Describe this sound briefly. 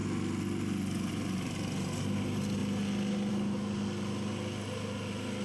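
Gas walk-behind lawn mower engine running steadily while cutting grass, its level dipping slightly and coming back as the mower moves across the lawn.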